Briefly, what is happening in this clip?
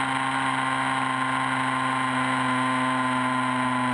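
ASP 61 two-stroke glow engine of an RC model plane running at speed in flight, its pitch sagging slowly.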